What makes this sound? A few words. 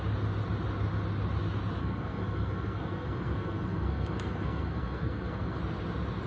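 room tone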